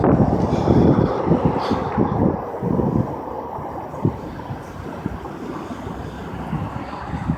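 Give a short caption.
Outdoor ambience.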